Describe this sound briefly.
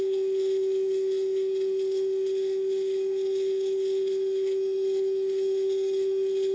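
A steady hum at one pitch, with fainter higher and lower tones, unchanging throughout. It comes from the rocket payload itself. At this altitude there is no air to carry sound, so nothing from outside reaches the camera's microphone.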